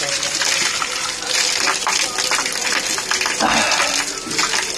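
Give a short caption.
A thin stream of spring water pouring from a wall spout and splashing steadily onto a wet concrete floor.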